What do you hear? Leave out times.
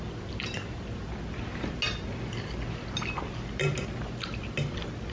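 Close-up chewing of spaghetti, with a metal fork now and then clicking and scraping against the bowl.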